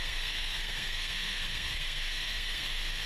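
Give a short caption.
Car driving at speed on a winding road, heard from a camera mounted on its bonnet: a steady rush of wind over the microphone with the engine's drone beneath.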